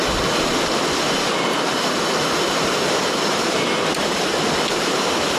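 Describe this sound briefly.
Rapids of a clear jungle river rushing steadily, an even wash of water noise, with a few faint ticks.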